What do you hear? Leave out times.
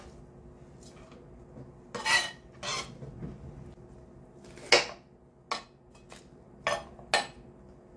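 Kitchen knife knocking on a plastic cutting board as it cuts through onion and Brussels sprouts.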